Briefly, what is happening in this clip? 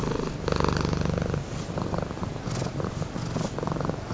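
Domestic cat purring steadily.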